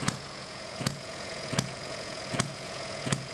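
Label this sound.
model engine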